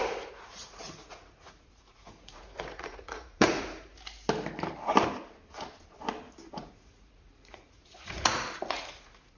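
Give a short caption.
Handling noise: irregular knocks and clicks of objects being moved and set down, with light rustling between them.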